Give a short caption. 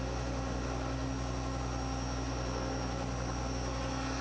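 Electric RC helicopter's motor and rotor running with a steady hum.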